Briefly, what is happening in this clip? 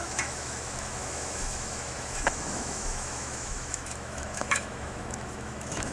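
Hot titanium powder smothered under FEM-12 SC extinguishing agent hissing as a screwdriver stirs it in a steel trough.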